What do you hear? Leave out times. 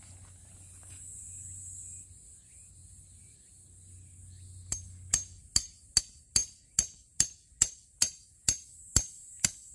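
Steady high-pitched drone of insects throughout.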